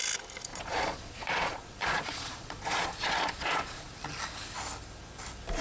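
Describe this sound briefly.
Stiff brush scrubbing wet coins in a metal tray.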